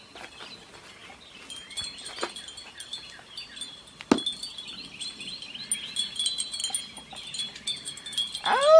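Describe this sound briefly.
Wind chimes tinkling lightly on and off in the breeze, with a few sharp knocks and short wordless vocal sounds.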